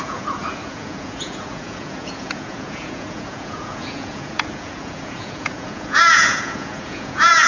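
Bird calls: a soft run of chuckling notes at the start, then two loud, harsh calls about a second apart near the end.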